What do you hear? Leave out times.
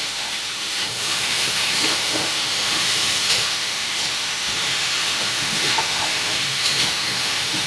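Eggplant, string beans and squash sizzling in a wok as they are stir-fried with a metal spatula, which scrapes and clinks against the pan now and then over the steady hiss.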